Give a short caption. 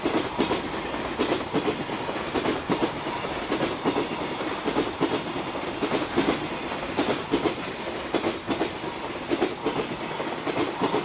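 Long freight train of container flatcars passing close by, its wheels clicking steadily over the rail joints.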